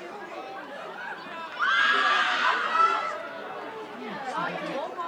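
Several voices shouting and calling over one another, with one louder shout starting about one and a half seconds in and lasting a little over a second.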